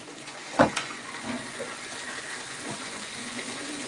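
Coated chicken wings deep-frying in hot oil in an aluminium pot: a steady sizzle and bubbling, with two sharp clicks in the first second.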